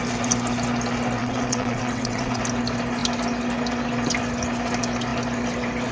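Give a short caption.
Water trickling steadily over the low hum of a small water pump.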